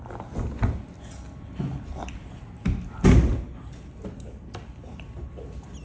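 A spoon knocking and scraping against a plastic plate and the tabletop as a toddler cuts into and scoops cake: scattered light taps, with one heavier thump a little past halfway.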